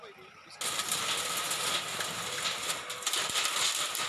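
A JCB backhoe loader's engine running hard as its arm tears down a roadside shed. It comes in loud and sudden about a second in, with a steady whine and some knocks of debris.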